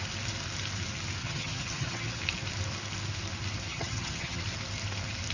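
Flour-dusted chicken pieces searing skin side down in hot oil in a nonstick pan: a steady sizzle with a few scattered pops.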